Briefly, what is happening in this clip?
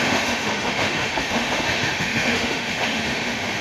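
LHB passenger coaches running past close by at speed, with a dense rolling rumble and rapid clickety-clack of wheels over the rail joints.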